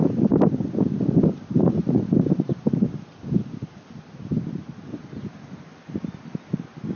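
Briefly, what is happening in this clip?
Hoofbeats of a horse galloping on a dirt track.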